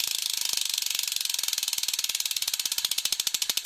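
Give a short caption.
Tune Kong rear hub's freewheel ratcheting as the rear wheel coasts.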